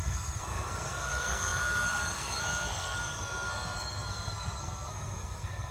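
Radio-controlled model airplane flying past, its motor and propeller making a steady high whine that swells about half a second in and slowly drops in pitch toward the end, over a steady low rumble.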